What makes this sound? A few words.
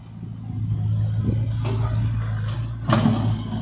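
excavator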